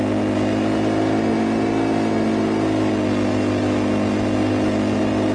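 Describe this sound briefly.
Scag V-Ride stand-on mower's engine running steadily while mowing.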